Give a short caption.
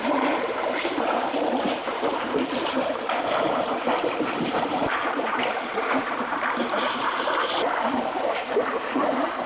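Stream water running and trickling steadily, with many small clicks and splashes mixed in.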